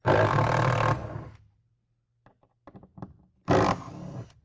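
Milwaukee cordless impact driver with a T30 Torx bit running twice to back out factory bed bolts. The first run lasts about a second. A shorter run comes near the end and tails off quieter. A few small clicks of the bit and bolt come between the runs.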